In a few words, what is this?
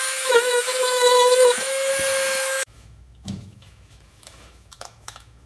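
power tool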